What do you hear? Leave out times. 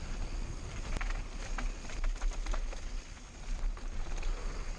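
Mountain bike riding fast down a dirt trail: wind buffeting the bike-mounted camera's microphone over the rolling noise of knobby tyres on dirt and loose gravel, with scattered clicks and rattles from the bike.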